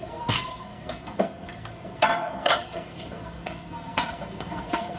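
Metal cooking pots clanking and knocking as they are handled and set down, a handful of separate knocks with the loudest two a little past two seconds in.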